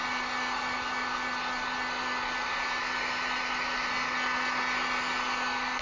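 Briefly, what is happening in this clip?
Cheap handheld electric heat gun running, a steady fan whine over airflow hiss, heating the plastic holster shell.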